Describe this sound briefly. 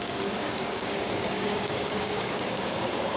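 G-scale model train of Rhaetian Railway stock running past on garden-railway track.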